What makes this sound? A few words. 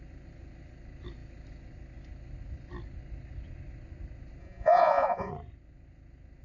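baboon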